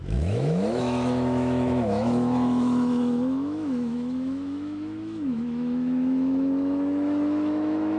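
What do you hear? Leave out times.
Porsche 992 Carrera GTS flat-six running through an aftermarket Fi Exhaust valved exhaust.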